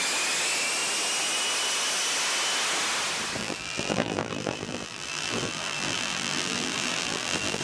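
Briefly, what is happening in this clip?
F-35B Lightning II's F135 jet engine running at high power for a short takeoff: a steady roar with a high whine that slowly rises in pitch.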